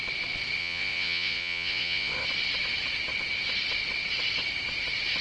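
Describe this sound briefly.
Night insect chorus of crickets and katydids: a steady high trill, with a higher pulsing chirp layered over it.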